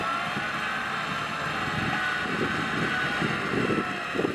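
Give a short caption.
Kubota M6040SU tractors' diesel engines running under load as they pull trailers loaded with rice sacks, the engine note rising and falling in pitch.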